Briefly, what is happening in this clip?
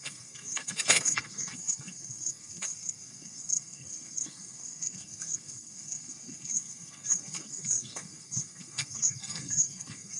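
Crickets or other insects chirping steadily in a high, fast-pulsing trill.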